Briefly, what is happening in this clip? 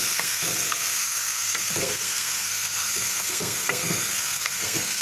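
Sliced bitter melon and tomato sizzling in a stainless steel pan with a steady frying hiss.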